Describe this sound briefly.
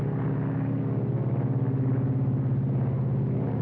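The piston engines and propellers of a four-engine Lockheed Super Constellation airliner, running with a steady low drone.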